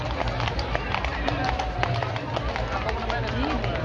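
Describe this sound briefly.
Horses' hooves clip-clopping at a walk on a paved street, with a crowd's voices chattering.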